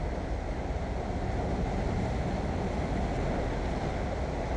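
Wind rumbling on the microphone over steady sea surf washing against shoreline rocks.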